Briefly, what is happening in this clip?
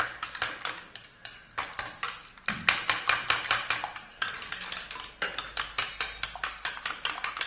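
Wire whisk beating eggs in a stainless-steel bowl.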